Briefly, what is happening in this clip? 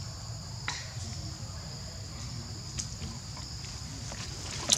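Steady high-pitched drone of insects in the surrounding vegetation, over a low steady hum.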